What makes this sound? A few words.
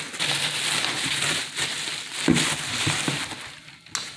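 bubble wrap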